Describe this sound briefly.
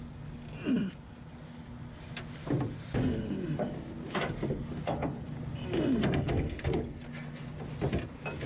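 Irregular metal clunks, knocks and short scrapes as a small engine is lifted off its mounting plate and out of a utility golf cart's frame, over a steady low hum.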